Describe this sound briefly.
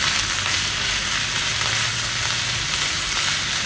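Vegetables sizzling steadily in a hot wok as a wooden spatula stirs them through, with faint light scrapes and taps of the spatula against the pan.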